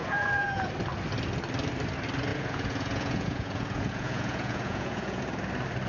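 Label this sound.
rooster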